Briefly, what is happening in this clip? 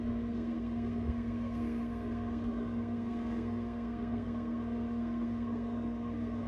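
Egg incubator's fan running with a steady, unchanging hum.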